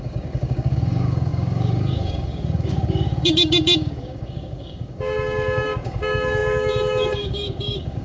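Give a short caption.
Motorcycle engine running steadily while riding through town traffic. Vehicle horns honk over it.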